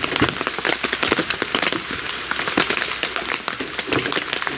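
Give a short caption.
Steady rain falling, with many separate drops heard hitting.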